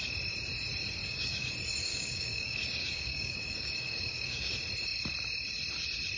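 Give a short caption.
Night insect chorus of crickets and other insects.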